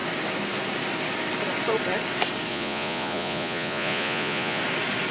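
Water jets in a tunnel car wash spraying onto a car body, a steady hiss that grows louder about three and a half seconds in.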